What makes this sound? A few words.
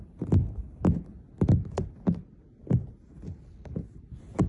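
kitten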